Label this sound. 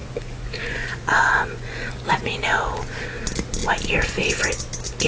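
glass tapping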